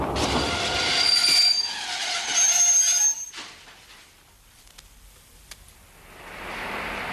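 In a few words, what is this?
train brakes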